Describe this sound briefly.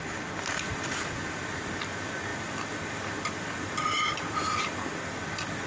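Eating at a table: a spoon and chopsticks clicking and scraping on a plate, with small chewing and handling noises over a steady background hiss.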